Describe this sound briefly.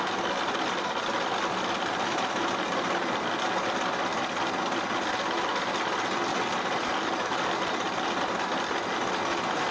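SXA55 CNC H-beam bevelling machine milling the steel beam edge: steady, continuous noise of the spindle motor and the cutter in the cut.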